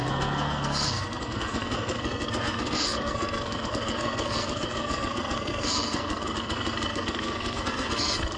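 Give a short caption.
300cc two-stroke enduro dirt bike engine running at low revs while creeping along a trail.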